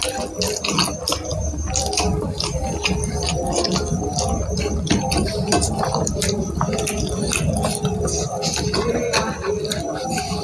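Two people eating rice and curry with their hands: chewing, with frequent small clicks as fingers mix and scoop rice on the plates, over a steady low hum.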